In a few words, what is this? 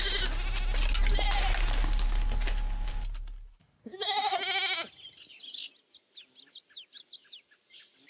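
sheep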